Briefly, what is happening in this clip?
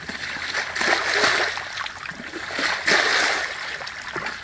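Water splashing and sloshing as a bucket on a bamboo lever pole is dipped into a muddy canal and emptied over and over.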